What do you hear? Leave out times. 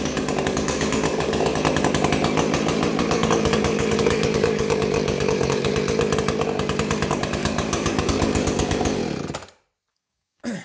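Modified Husqvarna 445 X-Torq two-stroke chainsaw.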